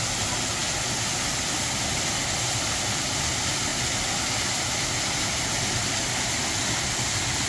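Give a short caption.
Small stream waterfall, a few metres high, falling over a rock ledge into a shallow pool: a steady rush and splash of water.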